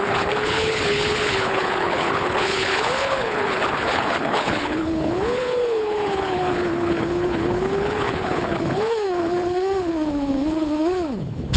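FPV racing quadcopter's electric motors and propellers whining, the pitch rising and falling with the throttle, over wind rushing past the onboard camera. About eleven and a half seconds in, the whine drops sharply and there is a single sharp impact as the quad crashes into the grass. After that only a faint steady hum remains.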